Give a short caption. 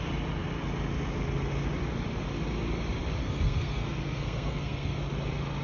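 A snow-clearing machine's engine running steadily, a continuous drone with a low hum under it.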